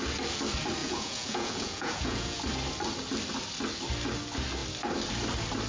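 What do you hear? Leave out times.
Sliced onion sizzling in hot oil in a nonstick frying pan, stirred with a wooden spatula that clicks and scrapes against the pan many times. The onion is being fried until fragrant.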